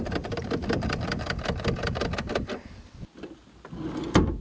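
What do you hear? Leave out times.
Manual driver's seat adjusters of a Renault Kangoo Van being worked.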